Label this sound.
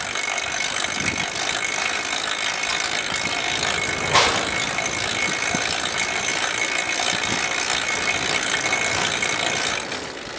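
bicycle freewheel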